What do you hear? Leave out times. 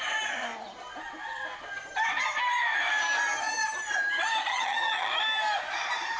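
Many gamecock roosters crowing over one another with clucking, the calls overlapping almost without pause apart from a couple of short lulls.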